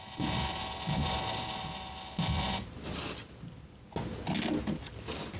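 Phomemo D30 thermal label printer feeding and printing a label: a quiet, steady motor whine lasting about two seconds. It is followed a little later by a few brief handling sounds as the printed label is taken out.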